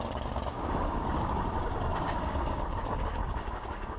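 Anzani three-cylinder W3 aero engine running on a test stand with its wooden propeller turning. About a second in, the sound abruptly loses its sharp top end and carries on as a lower, rougher, slower-sounding run.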